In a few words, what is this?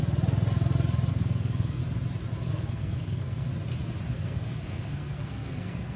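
vehicle engine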